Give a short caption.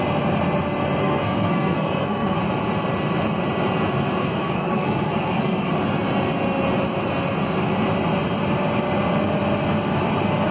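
Scania DC9 five-cylinder 9-litre diesel in a city bus, heard from inside the rear of the cabin as it drives.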